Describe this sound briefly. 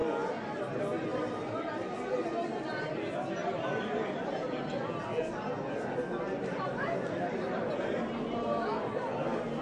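Crowd chatter: many people talking at once, overlapping conversations at a steady level with no single voice standing out.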